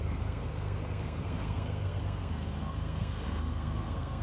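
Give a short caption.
A longtail boat's engine running steadily under way: a low, even drone under a loud rushing noise.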